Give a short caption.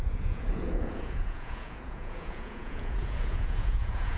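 Jet engine noise from an ANA Boeing 787's Rolls-Royce Trent 1000 engines at climb thrust, passing overhead.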